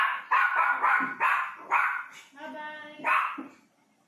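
A dog barking: about six quick barks in the first two seconds, a longer drawn-out call holding one pitch, then one more bark.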